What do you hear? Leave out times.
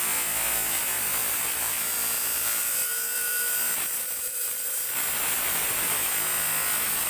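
Grinding wheel running with a steady hum.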